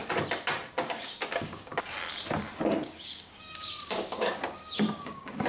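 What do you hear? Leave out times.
Busy clicking, tapping and knocking of hands working a fender panel on a car, with birds chirping in the background.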